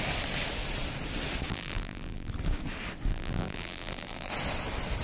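Rustling and handling noise over a rushing hiss, with a few soft knocks, the loudest about two and a half seconds in.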